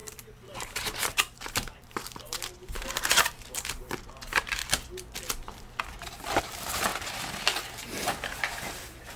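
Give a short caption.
Foil wrappers of 2015 Bowman Chrome baseball card packs crinkling in the hands, in an irregular run of crackles.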